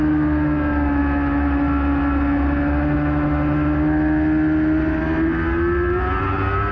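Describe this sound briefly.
Kawasaki ZX-6R inline-four race engine running hard at high revs, heard from a camera mounted on the bike.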